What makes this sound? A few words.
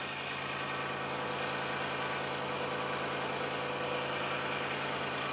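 scroll saw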